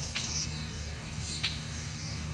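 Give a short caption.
Small birds chirping, with short high calls and quick sweeps scattered throughout, over a steady low rumble.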